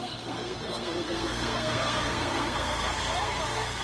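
Urban street ambience: a steady low traffic rumble with faint, indistinct voices in the distance.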